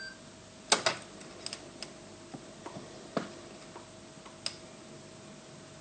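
Sharp clicks of switches and connectors being worked on a fireTEK pyrotechnic firing remote and module as they are powered up, the loudest pair about half a second in, then a few lighter ticks. A faint steady tone sits underneath.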